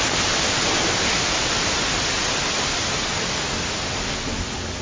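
Loud, even hiss of video static, like a TV tuned to no channel, slowly fading over the last couple of seconds.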